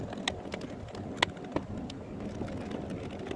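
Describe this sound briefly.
Scattered light clicks and taps of a small screwdriver and a handheld multimeter's plastic case being handled as the meter is put back together after a fuse replacement, over faint room hum.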